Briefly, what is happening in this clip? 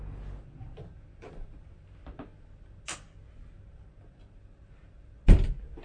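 A wooden door being handled: a few sharp latch clicks.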